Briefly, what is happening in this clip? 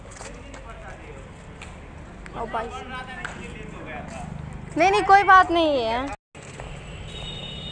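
People's voices in outdoor background noise.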